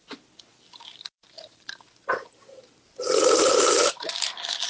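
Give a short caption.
Close handling noise right at the phone's microphone: scattered soft clicks and crackles.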